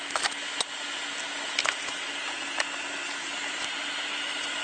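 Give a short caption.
Scattered knocks, taps and handling sounds of materials being set down and pressed onto a floor, over a steady faint hum.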